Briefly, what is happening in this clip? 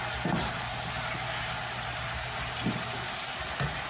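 Ground meat and butter sizzling steadily in a cast-iron skillet, with a few short knocks as sliced mushrooms are tipped in and stirred with a wooden spoon.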